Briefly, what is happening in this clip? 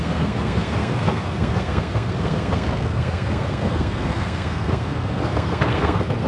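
Wind rushing over the microphone of a moving motorbike at riding speed: a steady low rumble.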